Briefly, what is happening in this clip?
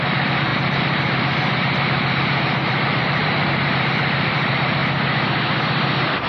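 A car engine running steadily: a low, even hum under a constant hiss, with no change in speed or pitch.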